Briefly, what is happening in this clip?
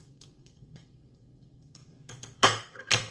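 Plastic spoon scraping and clinking against a small metal strainer while pressing grated cucumber through it to strain out the juice, in scattered clicks with two bursts of harder scraping.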